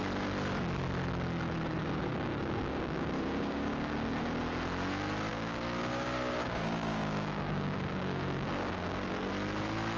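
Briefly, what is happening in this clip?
Supermoto motorcycle engine heard onboard at speed, its pitch climbing under acceleration and dropping back again and again as the bike laps, over a steady rush of wind noise.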